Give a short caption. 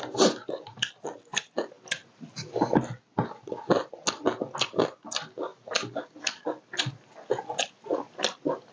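Close-miked mukbang eating sounds: wet chewing and lip smacking while rice and crab curry are mixed and eaten by hand, a rapid string of clicks and smacks.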